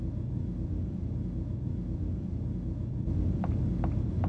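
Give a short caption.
Steady low spaceship-interior rumble.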